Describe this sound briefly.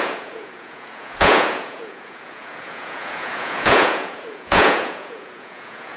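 Colt M4 short-barrelled rifle in 5.56 mm, fitted with a Troy Industries Claymore muzzle brake, fired in single shots: about fourteen sharp cracks at uneven intervals, some in quick pairs, each trailing off in a short echo.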